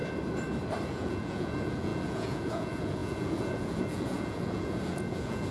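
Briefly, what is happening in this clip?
Steel wheels of a long freight train of coal cars rolling steadily over the rails at a grade crossing.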